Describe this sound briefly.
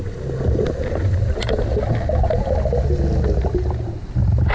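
Muffled underwater sound.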